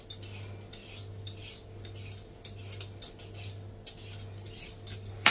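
Kitchen knife cutting a cucumber on a wooden chopping board: a string of light, irregular taps and clicks, then one louder knock near the end. A steady low hum runs underneath.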